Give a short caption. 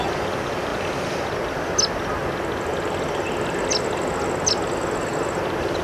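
Indian silverbill (white-throated munia) calling.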